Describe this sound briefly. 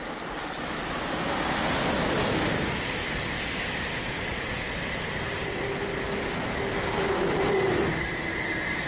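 A long electric train passing at speed beneath the bridge.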